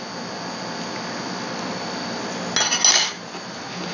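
A utensil clinking against a glass bowl: two quick clinks close together about three seconds in, over quiet room noise.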